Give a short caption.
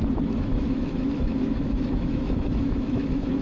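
Wind rushing over a bicycle-mounted camera's microphone while riding, over a steady road rumble.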